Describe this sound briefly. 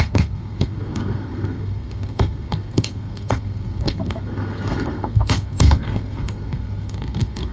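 Lock pick and tension wrench working the pin stack inside a Smith & Lowe laminated padlock: small, sharp metallic clicks and ticks at irregular intervals, a few of them louder.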